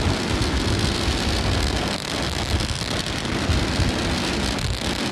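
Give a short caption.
Starship SN8's three Raptor rocket engines firing during ascent: a steady, loud rushing roar with a deep, fluctuating rumble underneath.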